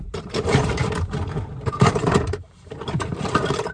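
Small plastic toy parts being handled and rummaged through: uneven rustling with many small clicks, and a sharper click about two seconds in.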